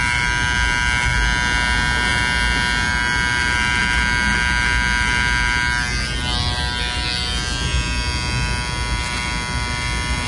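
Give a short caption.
Cordless electric beard trimmers buzzing steadily while detailing a beard line.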